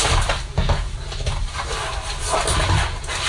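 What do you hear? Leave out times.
Plastic-sleeved chalk transfer sheets being pulled from a large package and shuffled by hand, the plastic crinkling and rustling in irregular crackles.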